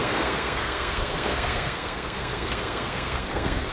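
Single outboard motor of a rigid inflatable boat running under way, mixed with the rushing wash of its hull and breaking waves, with wind buffeting the microphone. The sound is a steady, even rush with a low rumble underneath and no distinct events.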